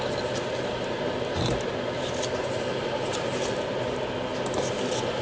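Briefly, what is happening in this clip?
Sharp metallic clinks of steel parts being handled on a workbench as a small electric motor with a steel shaft coupling is fitted onto a gear reducer's shaft.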